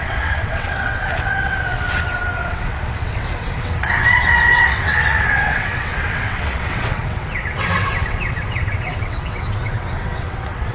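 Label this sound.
rooster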